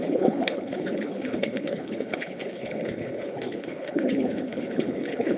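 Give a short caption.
Muffled underwater sound picked up through an action camera's housing: a low, uneven rush of moving water with many faint scattered clicks.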